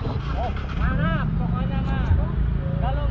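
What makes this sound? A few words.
motor scooter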